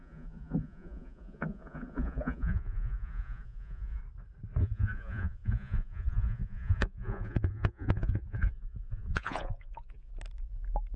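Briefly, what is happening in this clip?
Lake water splashing and sloshing against a handheld action camera as it is dipped to the surface and under it, with many sharp knocks and crackles.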